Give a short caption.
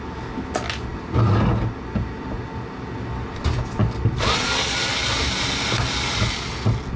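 Cordless electric screwdriver running in four bursts, backing screws out of a CB radio's metal case.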